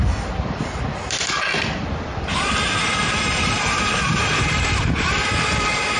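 Electric motor and gearbox of a scale RC crawler whining under throttle, with a brief clatter about one and a half seconds in. The whine dips for a moment near the end as the throttle eases, then picks up again.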